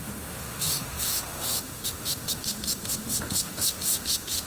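Oil-paint brush scrubbing dark paint onto a canvas board in quick short strokes: a fast run of dry, hissy scratches, about five a second, busier from about a second in.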